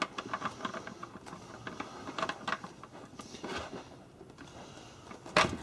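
Allen key turning a screw through the back of the trigger into the plastic stock of a Double Eagle M57 spring rifle, with many small clicks and scrapes. A louder cluster of clicks near the end as the key comes out and the stock is handled.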